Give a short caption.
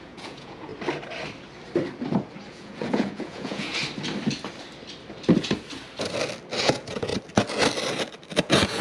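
Handling noises: rigid cardboard gift boxes and the bottles being moved and set down on a wooden table. Irregular knocks, taps and sliding scrapes, with some rustling of packaging.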